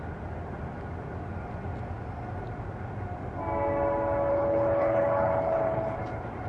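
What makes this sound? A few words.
train horn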